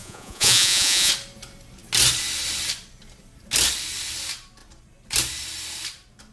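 A power tool runs in four short bursts about a second and a half apart, with a fifth starting at the end. It is spinning out the 7 mm bolts that hold the transmission control module and solenoid assembly to a 6L80 transmission's valve body.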